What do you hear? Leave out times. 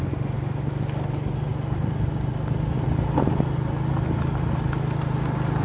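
Motorbike engine running steadily on the move.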